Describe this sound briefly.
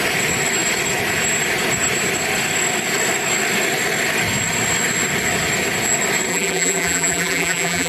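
Two Kingtech K210 gas turbine engines of a giant-scale RC F-14 running on the ground.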